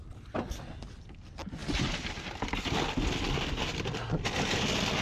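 Plastic bags and cardboard rustling and crinkling as trash is shifted in a dumpster: a few sharp clicks at first, then dense crackling from about one and a half seconds in.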